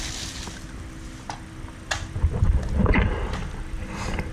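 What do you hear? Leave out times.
Clear plastic bag crinkling and rustling as it is pulled off a small portable gas stove.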